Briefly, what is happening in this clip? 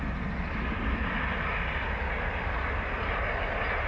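Peppercorn A1 three-cylinder Pacific steam locomotive 60163 Tornado hauling a passenger train, working hard. Its exhaust and the running noise of the train grow steadily louder as it approaches.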